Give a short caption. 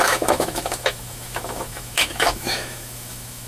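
Plastic and cardboard action-figure packaging crinkling and crackling as it is handled and pulled open, in irregular rustles and sharp clicks.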